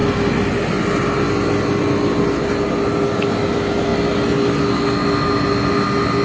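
Two window air conditioners running together outside, one of them a restored 1966 Admiral Royal 106. Their fans and compressors make a steady whir with an even hum of several tones.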